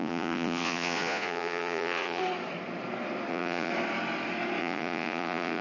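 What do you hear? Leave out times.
Loud engines of several Grand-Am sports racing cars overlapping, their notes falling and rising again and again as the cars slow for the corners and accelerate away.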